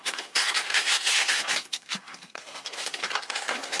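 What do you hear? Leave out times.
Wrapping paper rustling and scraping as it is cut from the roll with scissors and folded around a parcel: a close run of papery scratches and crinkles.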